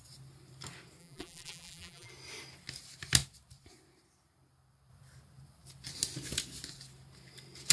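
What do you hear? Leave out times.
Paper pattern pieces and a ruler being handled and shifted on a table, with light rustling and a few sharp taps and knocks.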